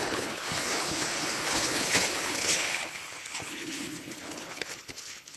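Footsteps rustling through fallen leaves and twigs on the forest floor, with small snapping clicks. The sound gets quieter over the last few seconds.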